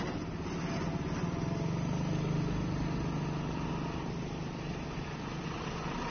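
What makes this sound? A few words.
bus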